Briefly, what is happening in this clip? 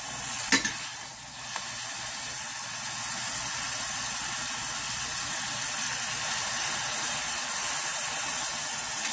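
A beef roast sizzling steadily as it browns in hot olive oil in a stainless steel frying pan.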